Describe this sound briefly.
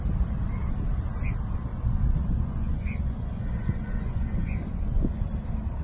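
A steady, high-pitched insect chorus over a low rumble of wind on the microphone, with scattered short bird chirps.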